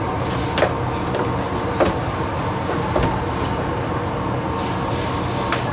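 Tama Monorail train running: a steady low rumble with a faint steady hum, broken by a few sharp knocks spaced a second or more apart.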